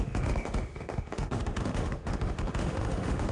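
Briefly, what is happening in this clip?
Fireworks: a whistling rocket falls in pitch.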